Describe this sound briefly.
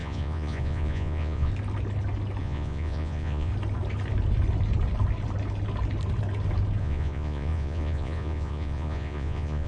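Harbour water trickling and sloshing against the moored boats and quay, over a steady low hum.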